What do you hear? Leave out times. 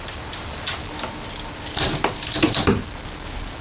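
A cat's claws scratching and batting at a mesh window screen, in short bursts of quick ticks and rattles.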